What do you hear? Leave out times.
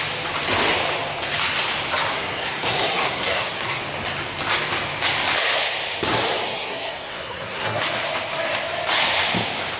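Inline hockey warm-up: sticks slapping pucks, with repeated thuds and cracks of pucks striking the boards and goal, over the steady hiss of skate wheels rolling on the rink floor.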